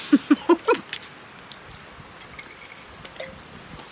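A woman laughing briefly, a few short pulses in the first second, then only faint background noise.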